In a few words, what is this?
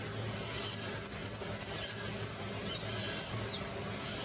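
chirping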